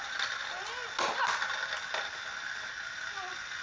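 Plastic Beyblade Burst spinning tops clashing in a plastic stadium: one sharp crack about a second in, then two smaller clacks.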